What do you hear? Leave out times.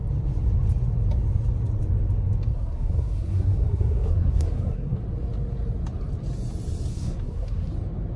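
Honda car's engine and road rumble heard from inside the cabin while driving: a steady low rumble that dips briefly and swells again.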